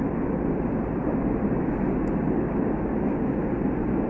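Steady low background noise, a constant even rumble with no distinct clicks standing out.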